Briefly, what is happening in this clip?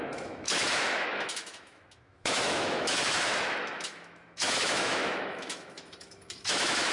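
9mm Uzi submachine gun firing a string of short full-auto bursts, about eight in all, each one echoing and dying away before the next, in an indoor range.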